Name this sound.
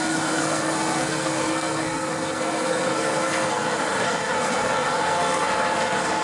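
tractor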